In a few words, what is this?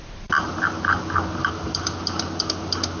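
computer clicks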